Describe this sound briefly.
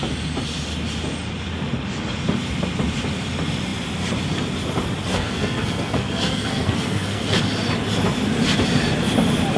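NSWGR 32 class 4-6-0 steam locomotive 3237 running light, a low rumble with irregular clicks of wheels over rail joints that grows louder as it comes closer.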